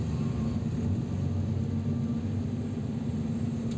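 Interior of a NefAZ 5299 city bus on the move: its Cummins ISBe diesel engine runs with a steady low drone over road noise.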